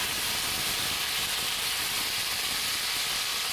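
Boneless chicken thighs searing in hot oil in a stainless steel sauté pan, a steady sizzle and hiss as the browned pieces are turned over with tongs.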